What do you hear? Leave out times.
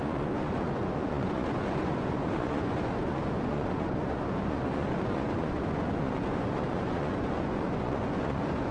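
Loud, steady rush of airflow over an action camera riding on a Multiplex EasyStar RC model plane in flight, mixed with the plane's electric pusher motor and propeller.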